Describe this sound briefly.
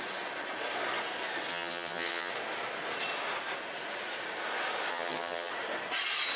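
Freight train hopper cars rolling past, a steady clatter and rumble of wheels on rail.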